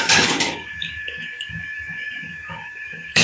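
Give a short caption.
Wire-mesh skimmer stirring and scraping crisp fried corn flakes in an iron kadai.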